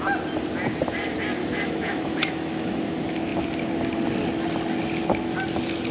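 Ducks quacking a few times over a steady low hum, with one sharp click about two seconds in.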